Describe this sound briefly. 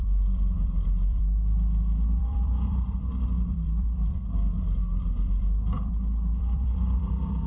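Go-kart engine running hard on track, its pitch rising and falling several times as the kart accelerates and lifts through the corners, heard from on board with a heavy low rumble.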